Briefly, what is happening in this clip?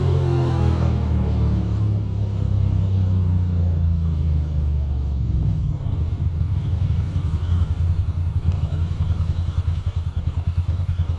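Ducati Monster motorcycle's V-twin engine riding in traffic, its pitch rising and falling as it accelerates and shifts.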